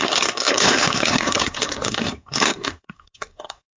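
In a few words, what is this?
chip bag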